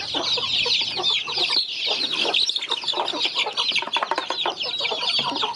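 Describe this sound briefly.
A flock of young chicks cheeping densely and without pause as they crowd a feeder trough, many short high peeps overlapping.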